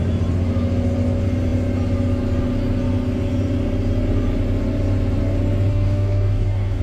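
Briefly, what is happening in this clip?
MAN six-cylinder diesel of a 2007 Fendt 920 Vario TMS tractor running steadily at road speed, heard inside the cab, at roughly 1,800–1,950 rpm. Its deep drone holds nearly level, easing slightly in pitch over the stretch.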